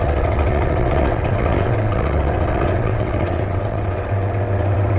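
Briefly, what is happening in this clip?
Ford 4.9-litre (300) inline-six running loud and steady on an open manifold with no exhaust fitted. It runs poorly, which the owner puts down to fuel mixture or ignition timing.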